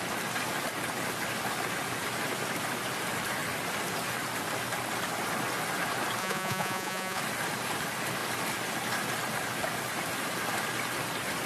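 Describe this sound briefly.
Loud, steady rain sound used as the masking track of a subliminal audio, which covers quietly layered affirmations.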